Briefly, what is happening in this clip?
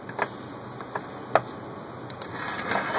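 Smooth-edge side-cutting can opener worked on the rim of a metal can: scattered light metal clicks as it is clamped on and its key turned.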